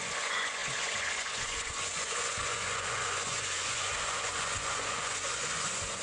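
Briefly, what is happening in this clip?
Chopped tomatoes and onions frying in hot oil, a steady loud sizzle while they are stirred with a wooden spatula.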